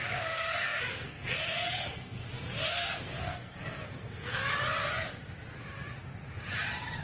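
5-inch FPV racing quadcopter's brushless motors (2306, 2580 kV, on 4S) spinning folding 5-inch props: a whine that rises and falls in pitch with the throttle as it rolls and turns, with about four louder surges of rushing prop noise.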